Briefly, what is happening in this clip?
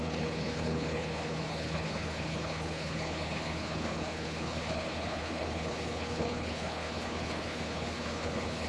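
Single-engine Cessna's piston engine and propeller at takeoff power, heard inside the cabin: a loud, steady drone through the takeoff roll and climb-out.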